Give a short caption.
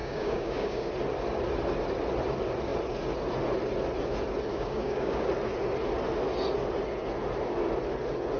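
Inside a running passenger train carriage: the steady rumble and rattle of the car rolling along the track.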